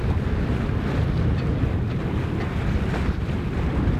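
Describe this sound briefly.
Wind buffeting the microphone on the bow of a moving sailboat, a steady low rumble, with the wash of sea water along the hull underneath.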